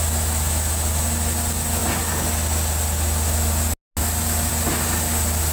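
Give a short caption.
Truck concrete pump running steadily.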